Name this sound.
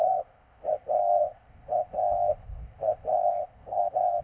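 dove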